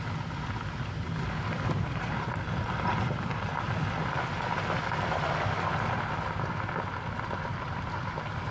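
Vehicle driving slowly, a steady low rumble of engine and tyres with faint scattered ticks.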